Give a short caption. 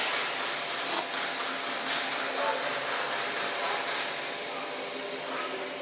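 Steady whirring hiss of a laser cutting machine's fans and air supply running.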